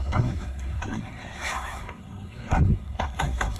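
A low hum fading away, then one heavy thump about three-quarters of the way through, followed by a quick run of light clicks and knocks.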